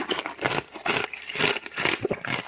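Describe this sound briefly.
Close-miked mouth sounds of eating a translucent blue ball-shaped sweet.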